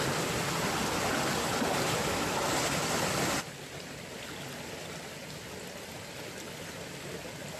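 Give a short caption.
Shallow rocky stream rushing over a small cascade as a steady wash of water.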